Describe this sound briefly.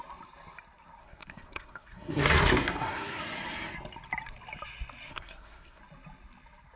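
A diver's breath bubbling through a regulator underwater.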